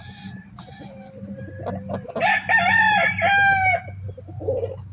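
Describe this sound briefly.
Backyard chickens.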